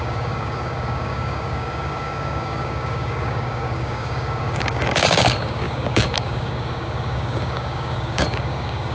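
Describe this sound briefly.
Bucket truck engine idling steadily.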